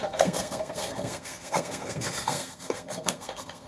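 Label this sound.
paper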